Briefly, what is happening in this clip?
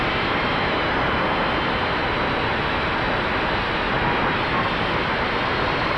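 Eachine Wizard X220 FPV quadcopter's brushless motors and propellers whining at high throttle under a heavy rush of air on the onboard camera's microphone.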